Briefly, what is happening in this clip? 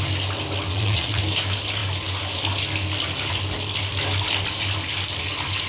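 Bath tap running into a filling bathtub: a steady rush of water splashing onto a hand that holds a bubble bar under the stream and into the water below.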